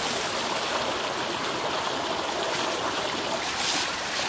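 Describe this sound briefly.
Shallow rocky stream running steadily over stones, with a few faint knocks.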